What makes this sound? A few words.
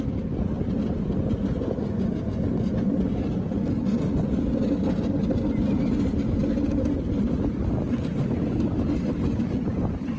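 bamboo train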